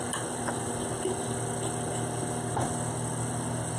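A pause with a steady low electrical hum and a few faint clicks; the sharpest click comes about three-quarters of the way through.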